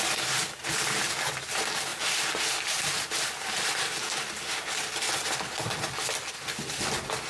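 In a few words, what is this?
paper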